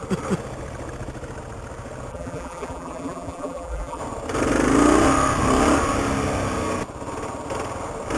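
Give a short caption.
Kawasaki KLR650's single-cylinder engine running on the move.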